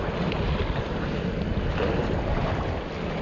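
Wind buffeting the microphone over the wash of sea waves against a tetrapod breakwater, with a few light clicks.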